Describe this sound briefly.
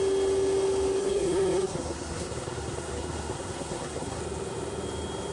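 Powerspout micro-hydro turbine running: a steady whine over the rush of water.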